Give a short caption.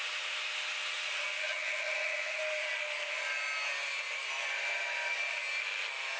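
Corded angle grinder with a thin cutting disc cutting through steel plate held in a bench vice.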